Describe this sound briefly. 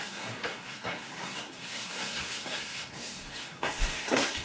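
Cardboard box, foam packing inserts and plastic wrap being handled while a desktop computer is unboxed.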